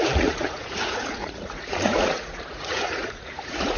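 Legs wading through floodwater, sloshing and splashing with each stride, about once a second.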